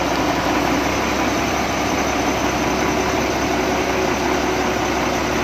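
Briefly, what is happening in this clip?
Doosan wheel loader's diesel engine running steadily, with a constant hum.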